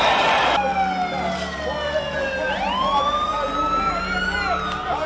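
Street and crowd noise of a mass of runners, cut off about half a second in by a siren wailing, its pitch sliding down and then up again over a steady low hum.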